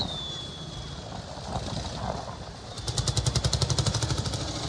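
Tractor engines passing close by. A Massey Ferguson 135 runs steadily at first. From about three seconds in, a louder, fast, even pulsing beat takes over, roughly ten beats a second, from a green vintage tractor with a tall exhaust stack.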